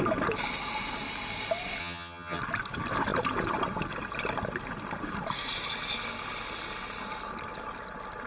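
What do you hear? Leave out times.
Scuba diver breathing through a regulator underwater.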